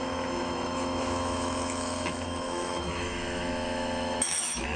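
Chicago Electric (Harbor Freight) electric chainsaw chain sharpener running, its motor and grinding wheel spinning with a steady pitched hum. Near the end comes a brief high-pitched grind as the wheel is lowered onto a cutter tooth to take a quick touch off its edge.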